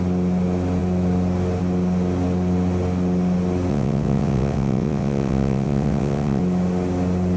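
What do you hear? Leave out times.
Steady drone of the chase aircraft's engine, heard from aboard: a low hum with evenly spaced tones above it, holding one pitch throughout.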